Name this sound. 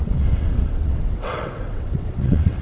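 breathing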